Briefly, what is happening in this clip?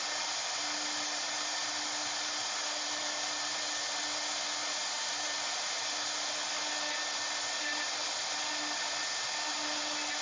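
Two CNC router spindles running at speed while their V-bits engrave a board together: a steady whine with the hiss of cutting, unbroken throughout.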